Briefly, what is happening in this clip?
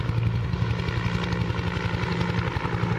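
Bell UH-1 'Huey' helicopter in flight, its two-blade main rotor beating steadily over the turbine. The sound shifts slowly in pitch as the helicopter moves across the sky.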